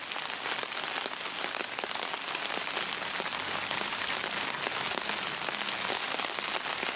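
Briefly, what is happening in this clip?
Heavy rain falling on a pond's surface: a dense, steady patter of drops splashing into the water.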